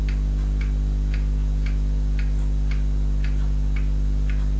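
A clock ticking steadily, about two ticks a second, over a steady low electrical hum.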